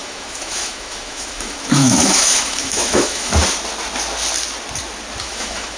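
A man's voiced "mmm" falling in pitch about two seconds in, followed by a few short, faint sounds from his mouth and throat, made while he eats a polvorón.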